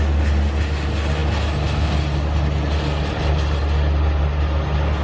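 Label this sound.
train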